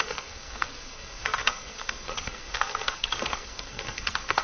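Typing on a computer keyboard: quick irregular runs of keystrokes with short pauses between them.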